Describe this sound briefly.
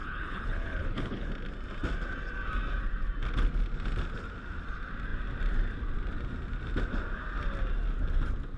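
Wind buffeting the microphone of a camera riding a Colossus train, an Intamin steel roller coaster, over a steady low rumble and rattle of the wheels running along the track at speed.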